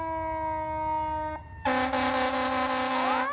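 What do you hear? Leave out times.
Fire engine siren sounding as the truck approaches, its pitch sliding slowly downward.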